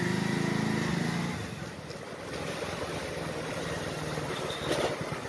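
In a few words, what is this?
motorcycle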